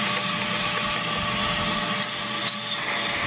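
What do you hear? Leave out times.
Vacuum cleaner running steadily, sucking lint out of a sewing machine's bobbin and hook area through a mini vac attachment's flat nozzle. The sound shifts a little now and then.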